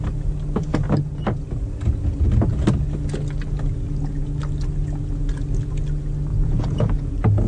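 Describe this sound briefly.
A fishing boat's engine running steadily, with scattered clicks and knocks over it.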